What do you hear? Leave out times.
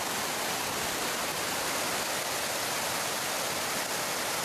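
Steady, loud rush of water from a waterfall and a stream cascading over rocks.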